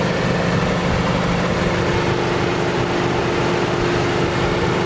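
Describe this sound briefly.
Mercedes-Benz C-Class 1.8-litre four-cylinder petrol engine idling steadily, heard close up with the bonnet open.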